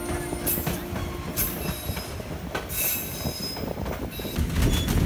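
Passenger train running, heard from on board: a steady rumble of wheels on the rails with brief high-pitched wheel squeals twice, the rumble growing louder near the end.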